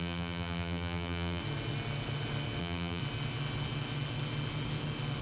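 Small drone's electric motors and propellers running steadily in flight: an even, loud hum with a thin high whine above it.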